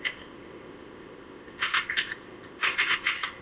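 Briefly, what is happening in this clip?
Typing on a computer keyboard: a few separate keystrokes.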